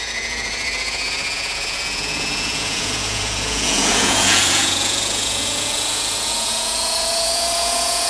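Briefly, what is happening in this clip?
Align T-Rex 450 electric RC helicopter spooling up.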